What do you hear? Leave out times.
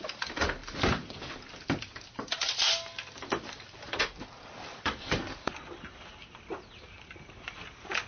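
Clicks, knocks and rattles of gear being handled and moved.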